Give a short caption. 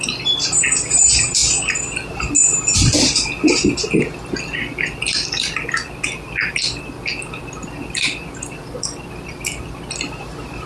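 A person chewing a tuna sandwich on soft white bread close to the microphone: irregular small mouth clicks and smacks.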